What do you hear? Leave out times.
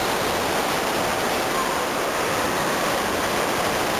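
Steady, loud rush of water spraying and pouring from a water park play structure into a shallow pool, with faint voices of people mixed in.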